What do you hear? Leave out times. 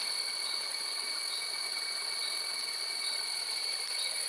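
A steady high-pitched drone over an even hiss, with faint dripping and small splashes of water as a gillnet is handled at the water's surface.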